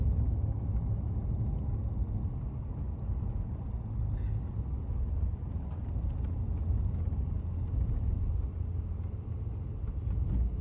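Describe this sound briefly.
Steady low rumble of a car's engine and tyres on the road, heard from inside the cabin, with a few faint ticks.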